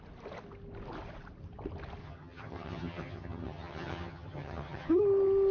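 Steady rush of surf and wind at the shoreline. Near the end comes a loud, steady held note, about a second long, that rises briefly at its start and is louder than the surf.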